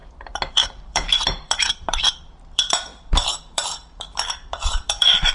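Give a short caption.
Metal spoon clinking and scraping against ceramic bowls in a quick, irregular run of sharp strikes as thick chive-and-soy sauce is spooned out of one bowl into another.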